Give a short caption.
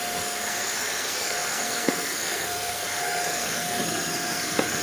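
Hand vacuum cleaner with an extension stick and floor nozzle running steadily as it is pushed over a hard floor.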